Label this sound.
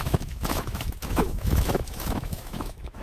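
footsteps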